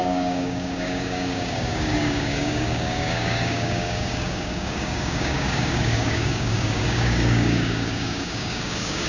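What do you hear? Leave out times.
Steady road noise inside a moving car on a wet road, with tyre hiss and engine running.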